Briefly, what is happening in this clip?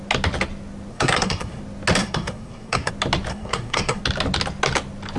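Computer keyboard typing: irregular keystrokes in quick runs with short pauses.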